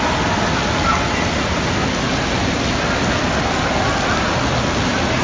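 Steady rush of falling and spraying water from water-park fountains and a water cannon.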